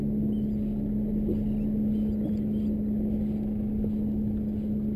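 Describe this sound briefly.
Boat engine idling, a steady low hum that holds unchanged throughout.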